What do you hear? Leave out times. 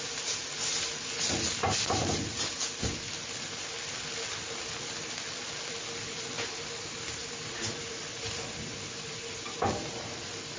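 Eggplant slices sizzling on a hot cast-iron grill pan.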